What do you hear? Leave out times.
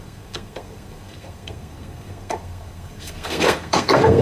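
Metal lathe drilling.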